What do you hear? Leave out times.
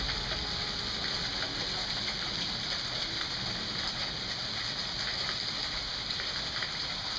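Rain with small hail falling on a lawn and concrete walk.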